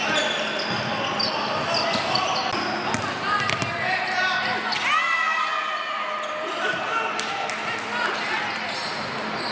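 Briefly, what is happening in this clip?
Live sound of a basketball game on a hardwood gym floor: the ball bouncing as it is dribbled, with players' voices calling out and a few short sneaker squeaks.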